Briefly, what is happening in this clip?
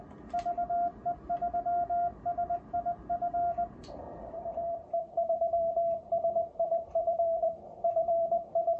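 Medium-speed Morse code (CW) from a Yaesu FTDX-10 transceiver: a single mid-pitched tone beeping on and off in quick dots and dashes as contest exchanges are traded, over a hiss of band noise, with occasional sharp clicks.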